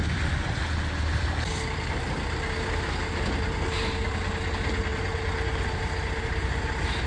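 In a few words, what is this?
truck engine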